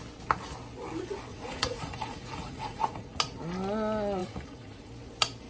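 Wooden spoon stirring browned chicken pieces in a large metal pot, scraping and knocking sharply against the pot several times. A short hummed voice sound rises and falls about four seconds in.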